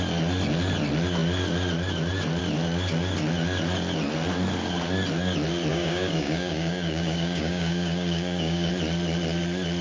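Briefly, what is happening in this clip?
Small engine of a Ching Yee CY80 mini cultivator running steadily under load as its six rotary tines dig and till weedy ground, the pitch wavering slightly as the load changes.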